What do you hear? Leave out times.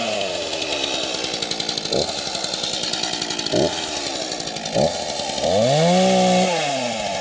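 Stihl MS231 C-BE chainsaw's two-stroke engine running and being revved again and again, about a dozen times.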